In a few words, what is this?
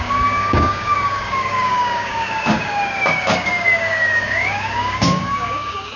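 siren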